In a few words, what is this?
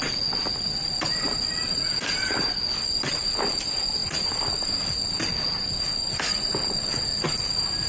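knocking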